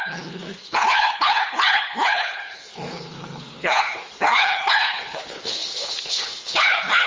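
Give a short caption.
A Boston terrier puppy and a dachshund barking at each other in play.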